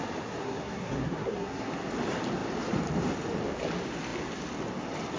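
Steady wind rushing and buffeting on the microphone, an even hiss with no distinct events.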